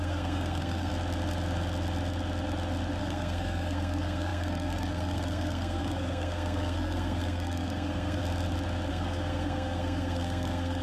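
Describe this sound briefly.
Single-engine Cessna's piston engine and propeller running steadily in flight, heard from inside the cockpit as a loud, even hum with no change in pitch.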